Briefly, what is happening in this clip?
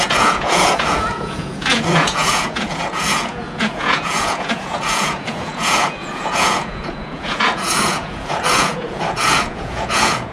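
Green silver birch being turned on a foot-powered pole lathe.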